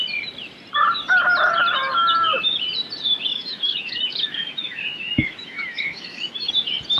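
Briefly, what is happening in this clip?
A dense chorus of many small birds chirping and twittering rapidly without pause.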